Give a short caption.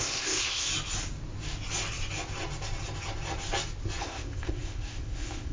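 Marker pen writing on paper: a run of short, irregular scratching strokes as words are written and a box is drawn around them.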